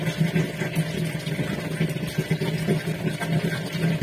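Aquarium air pump running with a steady low buzz.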